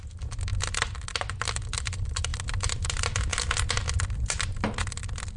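Wood fire crackling in a wood stove: rapid, irregular snaps and pops over a low steady rumble.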